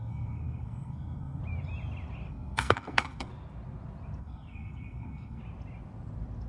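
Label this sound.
slingshot impact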